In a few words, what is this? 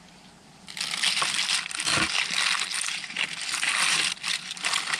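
pouring water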